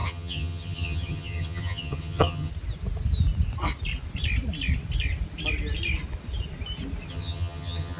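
Many small birds chirping in quick, overlapping calls, over a steady low rumble.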